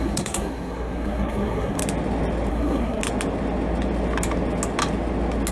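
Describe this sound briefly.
Hard plastic parts of a jointed toy lion figure clicking and knocking as its legs and pieces are moved and folded into flight mode.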